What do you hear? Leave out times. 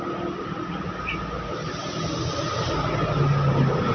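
Steady road traffic noise: the rumble and tyre noise of passing vehicles.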